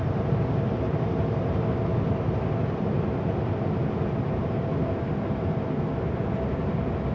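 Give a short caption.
Kenworth W900L semi truck running steadily down the highway: constant engine drone and road rumble with a steady hum.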